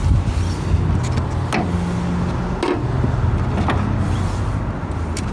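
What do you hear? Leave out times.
Metal hand tools clinking: a spark plug socket, extension and ratchet being handled over the engine.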